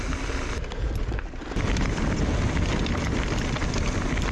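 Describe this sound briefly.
Mountain bike rolling over cobbles and a rocky gravel track: tyres crunching and rattling over stones, with a heavy rumble of wind and vibration on the camera microphone.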